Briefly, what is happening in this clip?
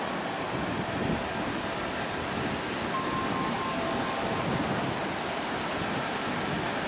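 Ocean surf breaking and washing over the shallows: a steady rush of foaming water that swells louder several times as waves come in.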